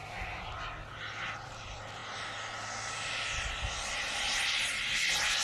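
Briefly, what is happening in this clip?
Radio-controlled model jet flying past.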